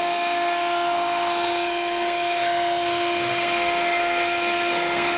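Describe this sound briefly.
Black & Decker PD1200AV car vacuum cleaner running steadily with a constant whine while its brush nozzle sucks over a rubber floor mat. Small stones rattle now and then as they fly through the hose.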